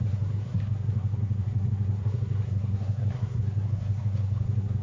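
Toyota Kijang Super's engine idling steadily, an even low pulsing hum.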